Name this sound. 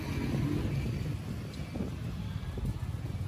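traffic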